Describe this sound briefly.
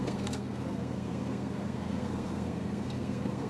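Riding lawn mower's engine running steadily while mowing grass, heard up close from the driver's seat, with a few short sharp clicks.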